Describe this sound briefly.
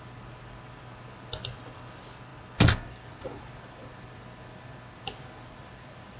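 Computer mouse and keyboard clicks.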